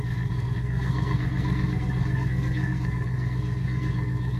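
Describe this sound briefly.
Ford Mustang LX's 5.0 V8 idling steadily through shorty headers, a catless X-pipe and a Bassani cat-back exhaust.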